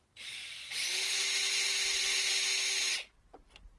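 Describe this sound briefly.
Cordless drill with a 5 mm metal bit boring holes through a plastic fibreglass panel, in three runs.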